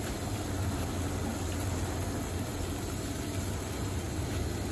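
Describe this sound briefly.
Pot of water at a rolling boil, a steady bubbling rumble.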